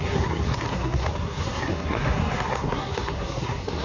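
Inline skate wheels rolling over brick pavers: a steady low rumble with frequent small clicks as the wheels run across the joints between the bricks.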